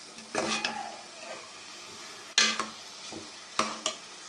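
Moong dal frying in ghee with masala, sizzling steadily, as a spoon stirs and scrapes the pot in three strokes: about half a second in, at two and a half seconds and near four seconds.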